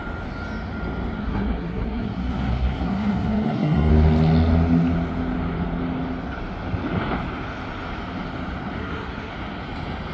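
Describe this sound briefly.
Cars driving over a railroad grade crossing, over a steady low engine rumble.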